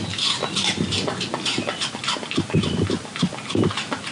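A Labradoodle crunching and chewing a piece of raw apple: a quick, irregular run of crisp crunches, loudest about a second in.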